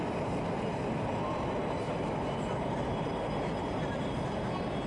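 Metro train running, heard from inside the passenger car: a steady rumble of wheels on rail and running gear.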